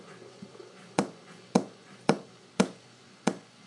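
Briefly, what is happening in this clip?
Fidget spinner spinning flat on a tabletop during a spin-time test: a steady bearing whir that slowly fades as it slows down.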